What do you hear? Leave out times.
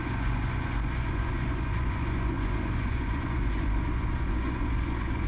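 Cruiser motorcycle running steadily at road speed, its engine note low and even under a constant wash of wind and road noise.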